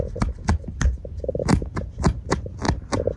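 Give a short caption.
Newborn kittens suckling.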